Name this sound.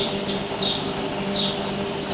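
animal chirp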